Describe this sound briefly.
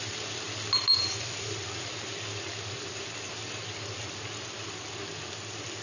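Chopped tomatoes frying and sizzling steadily in oil in a kadhai, with a steel ladle stirring them.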